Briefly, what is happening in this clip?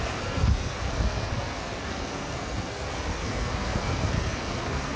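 Water pouring over a low weir in a steady rushing splash into the churning pool below, with wind buffeting the microphone in low irregular rumbles.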